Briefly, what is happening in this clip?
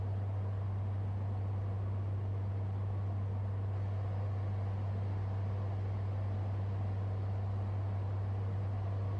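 Steady cockpit drone of an ATR 72-600 in flight on descent: the PW127M turboprops and six-bladed propellers give a strong, unbroken low hum over an even rushing hiss of airflow.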